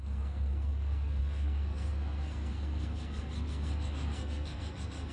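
A steady low rumble, with faint, quick rubbing of a cloth on a car's plastic door handle.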